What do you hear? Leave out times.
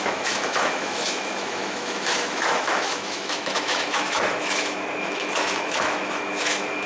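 Knife cutting and trimming crisp grilled tortilla wraps on a cutting board: irregular knocks and crunches of the blade through the crust onto the board.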